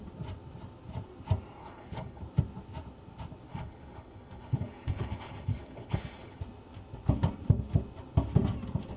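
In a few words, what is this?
sink strainer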